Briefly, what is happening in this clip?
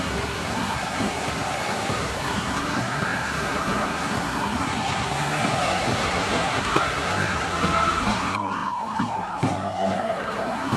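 Motorcade sirens.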